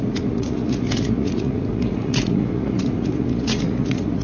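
Silver dimes clicking and chinking lightly against each other as they are handled, with a few louder clicks among them, over a steady low hum.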